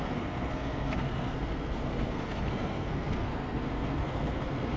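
Steady road and engine noise inside the cabin of a moving vehicle, a low even rumble with tyre hiss above it.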